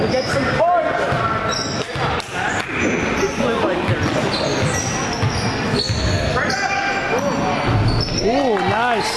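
A basketball being dribbled on a hardwood gym floor, with sneakers squeaking and indistinct voices echoing in the gym; a voice calls out near the end.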